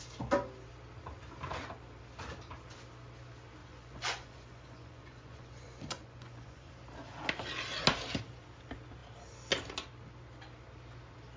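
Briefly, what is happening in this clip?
Cut vegetable pieces being moved about on a metal sheet pan: scattered knocks and short clattering rattles.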